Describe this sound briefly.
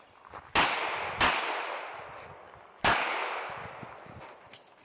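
Handgun fired during a practical pistol course of fire.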